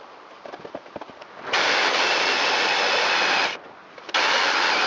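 Cordless drill boring through wooden framing overhead, in two runs: about two seconds, a short pause, then about one more second. Light clicks and knocks come before the first run.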